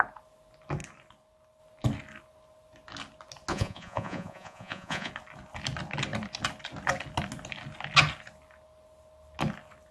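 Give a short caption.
Crunchy slime full of foam beads being stirred and folded with a silicone spatula in a glass bowl: bursts of crackling, clicking pops as the beads squeeze, with a few sharper single taps in between.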